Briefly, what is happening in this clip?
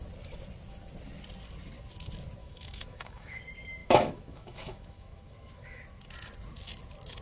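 Small knife scraping and stripping the fibrous husk off freshly dug palmyra sprouts.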